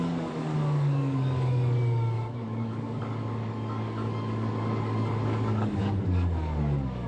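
Honda Civic rally car's engine heard from inside the cabin. Its pitch drops in the first second, holds steady for several seconds, then falls away near the end as the car slows down.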